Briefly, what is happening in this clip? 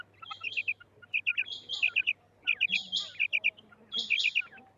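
Female quail calling.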